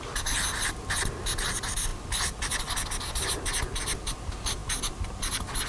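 A marker pen writing on flip-chart paper: a quick run of short scratchy strokes that stop shortly before the end.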